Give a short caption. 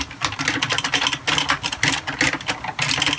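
Hard plastic pieces of a Power Rangers Tigerzord Megazord toy clicking and rattling in quick, irregular taps as the parts are worked and fitted together by hand.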